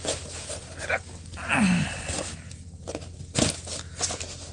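Fingers picking at and peeling packing tape off a cardboard mailing box: scattered crackling and scraping, with a louder click about three and a half seconds in.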